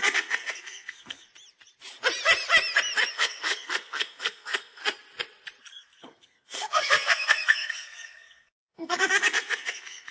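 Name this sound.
laughter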